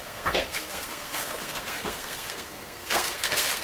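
A plastic-sleeved packet crinkling and rustling as it is slid across a tabletop, in a cluster of crackly bursts near the end. This follows a single light knock about half a second in.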